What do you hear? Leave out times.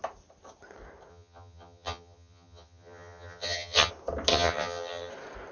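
Irregular small clicks, clinks and rustles of hand tools and wiring being handled on a workbench while wire ends are stripped and connectors redone.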